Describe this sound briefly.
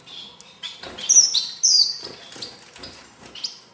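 Star finches chirping in an aviary.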